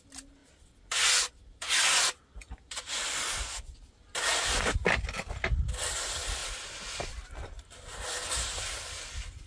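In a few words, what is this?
trowel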